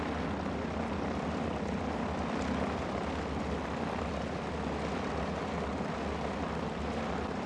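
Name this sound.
aircraft engine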